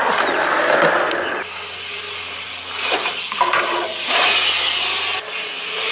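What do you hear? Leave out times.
Skateboard wheels rolling over concrete, with the sharp clacks and knocks of the board hitting the ramp and ground.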